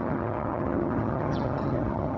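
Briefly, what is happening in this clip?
Jet noise from an Airbus A330-300's twin Pratt & Whitney PW4000-series engines at climb thrust as the airliner climbs away after takeoff.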